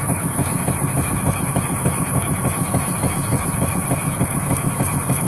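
Model vertical single-cylinder steam engine running steadily under steam, a fast, even beat of short strokes.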